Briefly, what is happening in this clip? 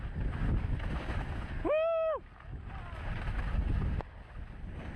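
Wind rushing over the helmet camera's microphone and skis hissing and scraping on snow at speed, a steady noisy rush. Three short high shouts cut through it.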